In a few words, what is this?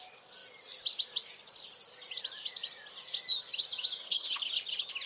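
waterfall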